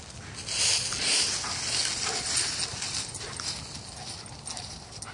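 Dry fallen leaves rustling and crunching as a dog runs and scrambles through them, in quick uneven bursts that are loudest in the first half and die away near the end.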